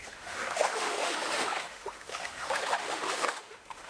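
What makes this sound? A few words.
water splashing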